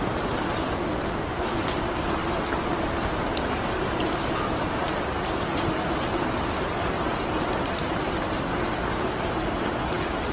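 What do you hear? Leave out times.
Steady rain: an even hiss of rainfall, with scattered sharp ticks of single drops.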